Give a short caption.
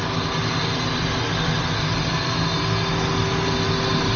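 Matsuura five-axis vertical machining center running, heard from inside its enclosure as a steady mechanical hum and hiss with whining tones as the trunnion table tilts and rotates.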